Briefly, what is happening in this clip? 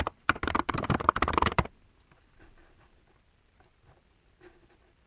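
Typing on a mechanical keyboard: a few light, scattered keystrokes.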